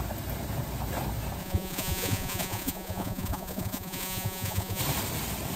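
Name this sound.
boiling pot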